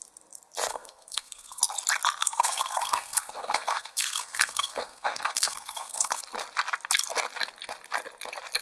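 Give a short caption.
Close-miked wet chewing and mouth sounds of a person eating saucy grilled scallops: dense runs of squishy, clicking smacks.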